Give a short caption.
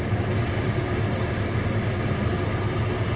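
A steady mechanical hum, like a fan or motor running in a kitchen, with faint background voices and light clinks of a metal pan being handled.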